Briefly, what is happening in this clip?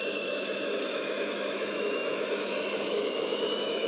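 Electric gear motors and drivetrain of a large steel RC model Volvo A45G dump truck whirring steadily. A high whine drifts up and down in pitch as the speed changes.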